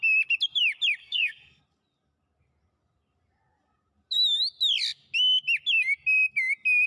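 Oriental magpie-robin (kacer) singing loud, quick whistled notes. One phrase ends about one and a half seconds in, and after a pause of over two seconds a longer phrase of slurred whistles and warbles starts around three and a half seconds in.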